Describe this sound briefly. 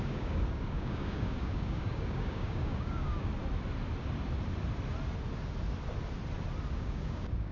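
Heavy surf breaking against limestone sea stacks: a steady, dense rush of waves with a deep rumble, mixed with wind buffeting the microphone.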